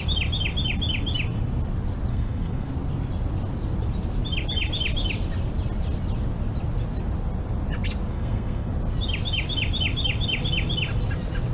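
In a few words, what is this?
bird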